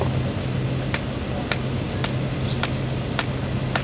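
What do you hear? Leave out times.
Road traffic: vehicle engines running steadily.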